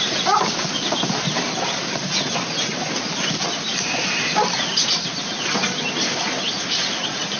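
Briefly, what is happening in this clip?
Scattered short animal calls over a steady background hiss.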